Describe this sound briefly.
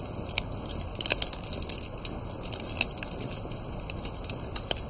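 Fire crackling: a steady low rumble of flames with frequent small, sharp pops and snaps scattered irregularly throughout.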